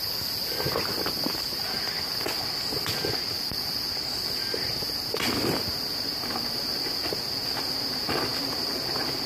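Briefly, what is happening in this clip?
Insects chirr steadily and high in the forest, with scattered snaps and rustles of footsteps and twigs in leaf litter.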